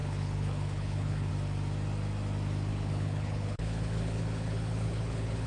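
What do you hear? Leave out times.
Ford GPW jeep's four-cylinder flathead engine idling steadily.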